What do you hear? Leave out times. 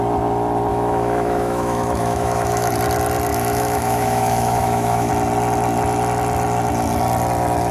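Honda CBX1000's air-cooled inline-six engine running through a titanium aftermarket exhaust, just after starting.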